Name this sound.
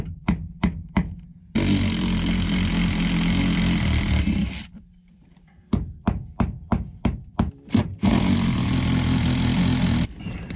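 power tool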